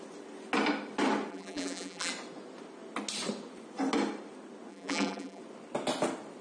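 A frying pan and kitchen utensils clattering on a gas stovetop: about ten sharp knocks and clinks at uneven intervals, some in quick pairs.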